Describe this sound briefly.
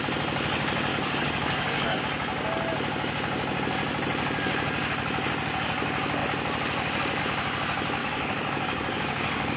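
Large vertical band saw running and ripping a slab off a whole log.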